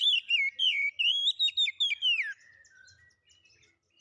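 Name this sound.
magpie-robin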